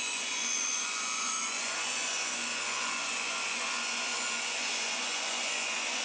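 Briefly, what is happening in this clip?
Portable jobsite table saw running steadily at full speed.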